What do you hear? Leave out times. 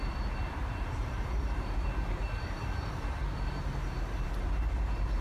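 Steady low rumble of a diesel locomotive running some way off down the track, with a few faint steady whining tones above it.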